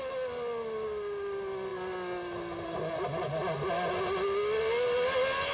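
Onboard sound of a McLaren-Honda V12 Formula 1 engine at racing speed. The revs fall steadily for a few seconds as the car slows into a corner, turn ragged for a moment near the middle, then climb again as it accelerates out.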